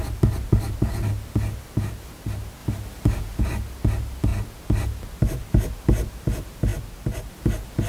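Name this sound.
pencil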